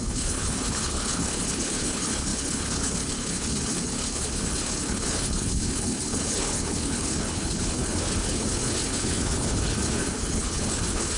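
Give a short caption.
Briggs & Stratton single-cylinder four-stroke kart engine at racing speed, its revs rising and falling through the corners between about 4,000 and 5,200 rpm. Wind rush over the onboard microphone is heard with it.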